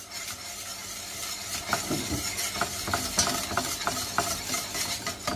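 Wire whisk beating béchamel sauce in a stainless steel pot: a wet swishing, with the whisk wires clicking against the pot several times a second from about one and a half seconds in.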